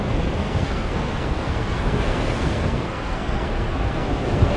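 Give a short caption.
Sea waves washing onto a rocky shore.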